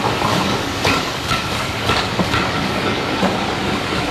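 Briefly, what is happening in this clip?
Passenger coaches rolling past close by, their wheels clicking over the rail joints with a steady rumble.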